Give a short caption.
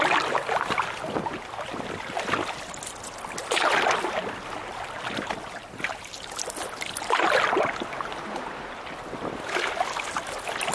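Canoe paddle strokes in choppy water.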